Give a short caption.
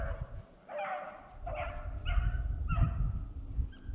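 Beagle pack baying while running a rabbit.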